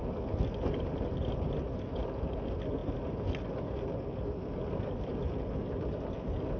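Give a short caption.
Motorcycle engine running with tyre and wind noise while riding, heard from the rider's seat.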